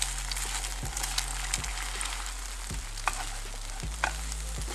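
Eggs sizzling in hot oil in a nonstick frying pan while they are scrambled with a spatula, the sizzle a steady hiss, with a scrape or tap of the spatula against the pan about once a second.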